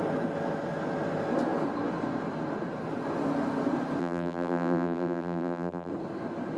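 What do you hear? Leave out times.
Harbour ferry engines running with a steady drone over rushing water and wind.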